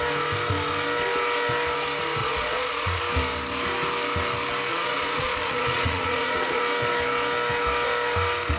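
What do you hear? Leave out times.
Wood lathe running with a steady motor hum while a hand-held turning chisel braced on the tool rest cuts the spinning oak workpiece, a continuous scraping noise with small changes as the tool moves along.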